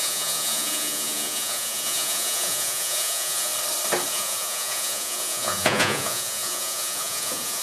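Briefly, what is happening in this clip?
Food sizzling steadily in a frying pan.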